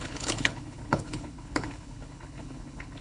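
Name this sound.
frying food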